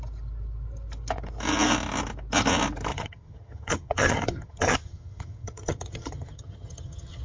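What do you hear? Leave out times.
Scraping and rustling of footwell carpet and a coax cable being handled, in several short bursts, with a few sharp clicks.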